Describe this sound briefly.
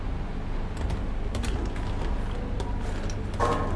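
Metal cooking utensils clinking and scraping against a pot of white clams and a wok on the stove.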